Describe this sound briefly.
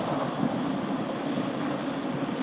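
1984 Dodge D150 pickup's 3.7-litre slant-six gas engine running steadily.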